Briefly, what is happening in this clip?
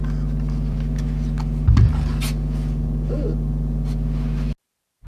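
Sharp clicks and light knocks from a mirrorless camera body and lens being handled, over a steady low hum; the loudest click.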